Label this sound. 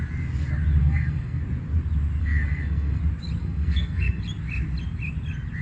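bird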